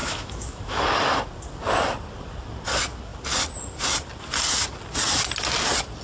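Aerosol spray paint can hissing in a rapid series of short bursts, about a dozen, coming faster in the second half, as paint is sprayed onto a computer case.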